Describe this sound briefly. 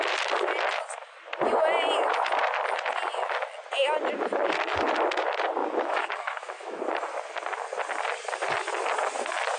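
Strong wind buffeting the microphone in gusts of about 40–50 km/h.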